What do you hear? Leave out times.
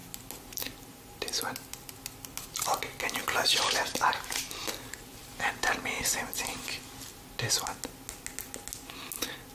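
Soft close-up whispering, with a long middle stretch of many quick, faint clicks.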